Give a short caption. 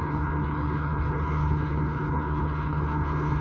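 Steady cabin drone of an Airbus A321's CFM56 turbofan engines, heard from a window seat: a deep hum with several high steady tones over it.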